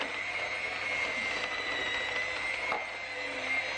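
Electric hand mixer running steadily, its motor whining at a constant pitch as the beaters work cookie dough of butter, sugar and flour in a glass bowl, with a couple of faint knocks.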